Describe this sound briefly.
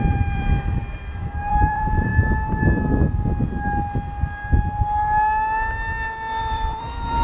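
Electric motor of a Styrofoam radio-controlled MiG-35B jet whining steadily in flight.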